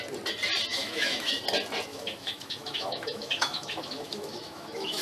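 Metal fork and spoon clinking and scraping on a ceramic plate in a series of short clicks. A steady hiss sets in near the end.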